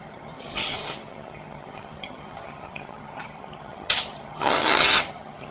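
Spaghetti slurped up in several quick hissing pulls, with mouth and chewing noises; the longest and loudest slurp comes about four and a half seconds in, and a few small clicks fall between.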